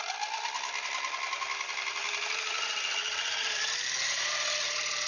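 Cordless Dremel rotary tool's motor running up to speed as it drives the rotor of a homemade helicopter in flight. Its whine rises quickly in the first second, then climbs slowly and levels off near the end, with a rapid chop from the spinning blades.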